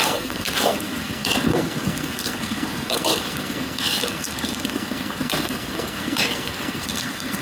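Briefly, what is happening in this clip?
A spatula stirring crabs in a wok of simmering coconut-milk gravy, with irregular sharp knocks and scrapes of the spatula against the wok and the crab shells over a steady low bubbling.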